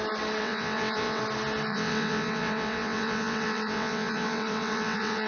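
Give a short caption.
Corded random orbital sander starting up with a rising whine.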